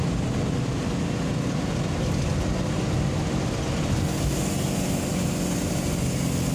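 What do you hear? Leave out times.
Mitsubishi Fuso truck's diesel engine running under way, with road noise, heard from inside the cab.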